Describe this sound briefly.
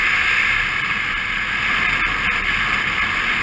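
Suzuki V-Strom 650 motorcycle's V-twin engine running on the move along a dirt road, mixed with steady wind rush on the microphone.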